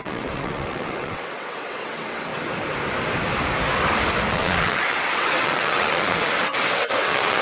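Jet engines of a Boeing 787-9 Dreamliner (Rolls-Royce Trent 1000) as it rolls out along the runway after landing: a steady rushing noise that grows louder about two to four seconds in. Brief dropouts near the start and near the end.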